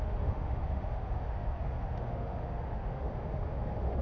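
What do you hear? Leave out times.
Wind buffeting the microphone: a steady low rumble that swells and eases.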